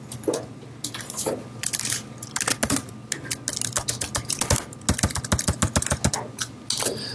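Computer keyboard being typed on: irregular key clicks, with a fast, even run of key presses at about eight a second past the middle.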